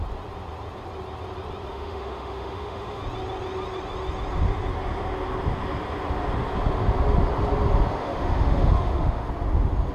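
Class 444 Desiro electric multiple unit approaching at speed and passing close by: a low rumble of wheels on rail with a steady electric whine, growing louder to a peak about seven and a half to eight and a half seconds in.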